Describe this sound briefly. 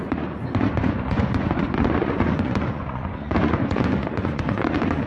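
Aerial fireworks display: a rapid barrage of shell bursts, with many sharp bangs and crackles over a continuous rumble.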